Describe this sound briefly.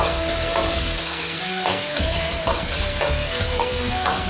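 Minced garlic and onions sizzling in oil in a wok, with a metal wok ladle scraping and clinking against the pan as it stirs them.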